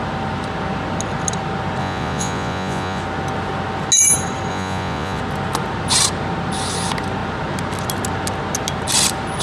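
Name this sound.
cordless drill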